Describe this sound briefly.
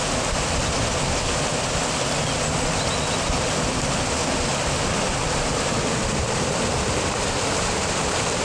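Steady rush of river water pouring over the edge of a low concrete weir.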